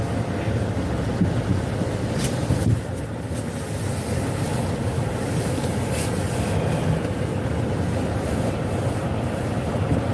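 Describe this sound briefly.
Steady rumble of a car driving slowly on a snow-covered road, tyre and engine noise heard from inside the cabin.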